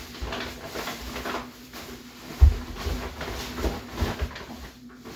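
Rustling and crinkling of a shopping bag as it is rummaged through, in irregular bursts, with one dull thump about two seconds in.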